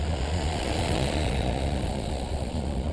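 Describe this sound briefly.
Motorcycle engine idling, a steady low hum under a wash of wind and wet-road noise.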